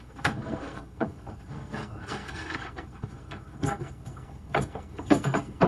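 Handling noise of radio gear and coax cable being shifted on a wooden shelf: scattered sharp knocks and clicks with some rubbing, the busiest and loudest knocks near the end.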